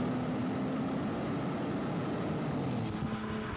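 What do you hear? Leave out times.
Stock exhaust of a 2022 Infiniti Q50 Red Sport's 3.0-litre twin-turbo V6, heard at the tailpipe while driving.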